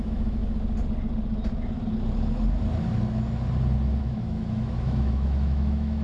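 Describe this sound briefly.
A Scania N94UB bus's nine-litre five-cylinder diesel engine drones, heard from inside the passenger saloon as the bus drives along. Its low note steps down and picks up again several times as the bus changes speed. Road and tyre noise run beneath it.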